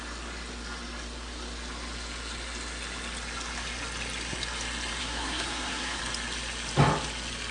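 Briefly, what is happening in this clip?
Turtle tank water circulating with a steady trickle and a constant low hum, as from the tank's filter.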